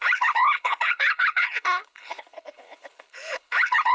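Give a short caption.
Very high-pitched, chipmunk-like voices laughing and chattering in quick bursts.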